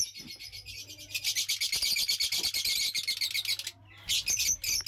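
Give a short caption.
Lovebird chicks chirping over and over with short, sharp high calls.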